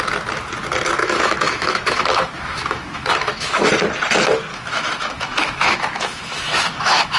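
White cardstock being handled and cut with scissors: irregular rubbing and scraping of the stiff sheet, with a couple of louder strokes around the middle, then scissor blades snipping into the paper near the end.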